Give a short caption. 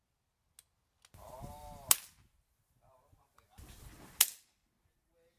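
Three air rifle shots, each a single sharp crack.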